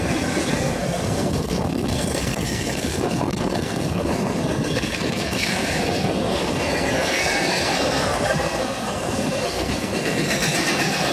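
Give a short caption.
Freight cars of a long mixed manifest train, tank cars and covered hoppers, rolling past close by: a steady, continuous noise of steel wheels running on the rails.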